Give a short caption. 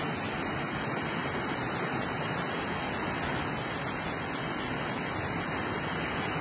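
Muddy floodwater pouring over a concrete irrigation weir: a loud, steady rush of water.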